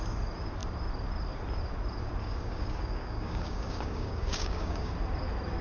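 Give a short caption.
Crickets chirping in a steady, high-pitched chorus over a low rumble.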